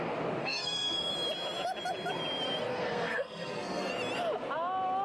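A dog whining: one long, steady, high-pitched whine lasting about two seconds, starting about half a second in, with a shorter, lower call near the end. Crowd chatter runs underneath.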